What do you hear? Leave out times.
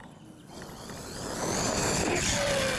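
R/C monster truck's motor and drivetrain whining as it speeds up over dirt, the whine rising in pitch and growing louder.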